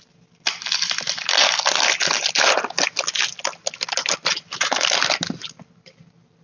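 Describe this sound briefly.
A trading card pack's wrapper being torn open and crinkled.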